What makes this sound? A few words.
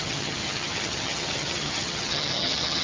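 bird, water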